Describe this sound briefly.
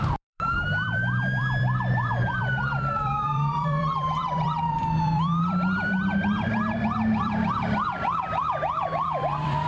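Emergency vehicle sirens sounding as vehicles drive past, switching between a slow rising-and-falling wail and a fast yelp, with more than one siren overlapping.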